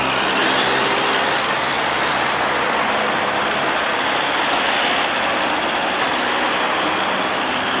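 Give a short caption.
Trolleybuses and street traffic: a steady electric drive hum whose tones shift in pitch, over tyre and road noise.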